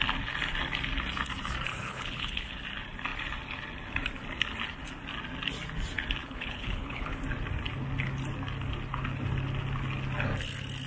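A mountain bike being ridden: tyres rolling on a path with a continuous noise and many small clicks and rattles from the bike.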